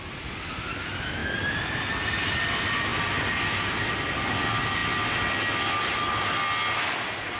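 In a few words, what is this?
jet airliner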